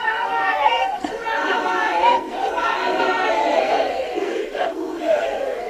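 A large rally crowd cheering and shouting together, swelling up just after the start and easing off near the end.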